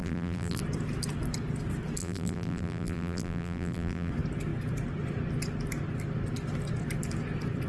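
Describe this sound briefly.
Tabby cat licking a creamy lickable treat from a squeeze tube: quick, irregular wet licking clicks and smacks, faint, over a low steady hum.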